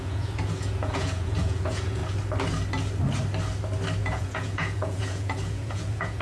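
Mustard seeds and split dals sputtering in hot oil: irregular sharp pops and crackles, a few each second, with a wooden spatula stirring in the pan. The spluttering shows the oil is hot enough, the point at which asafoetida and dried chillies go into the tempering.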